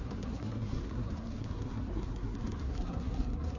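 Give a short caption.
Car-interior ambience in the rain.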